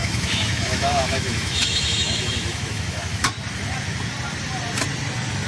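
A few sharp knocks of a butcher's cleaver striking a wooden chopping block, over a steady low engine rumble and people talking.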